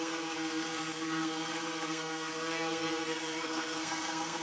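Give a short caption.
Homebuilt quadcopter's four electric motors and propellers running in flight, a steady buzzing whine.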